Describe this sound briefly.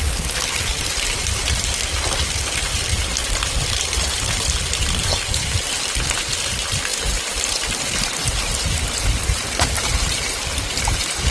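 Steady rush of running water.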